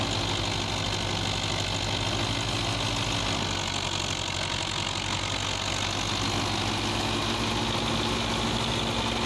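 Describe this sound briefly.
Belarus tractor's diesel engine running steadily under load, belt-driving a grain thresher whose drum whirs along with it.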